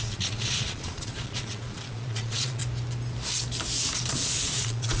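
Hands rubbing and smoothing a freshly glued sheet of paper flat on a journal page: a few faint, soft brushing strokes of skin and paper. A steady low electrical hum runs underneath.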